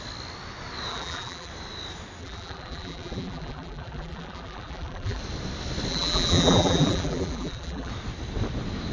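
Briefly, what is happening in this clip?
Blade Nano CP S micro collective-pitch electric RC helicopter in flight: a faint high whine from its motor and rotor that wavers up and down in pitch as the throttle and pitch change.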